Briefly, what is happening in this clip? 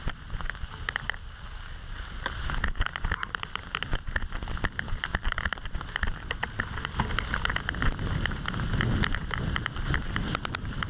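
Mountain bikes rolling over a trail carpeted with fallen leaves: a continuous crackling, patter-like rustle of tyres through the leaves, dense with small clicks and rattles as the bike and camera jolt along. At times it turns into heavier, deeper rumbling.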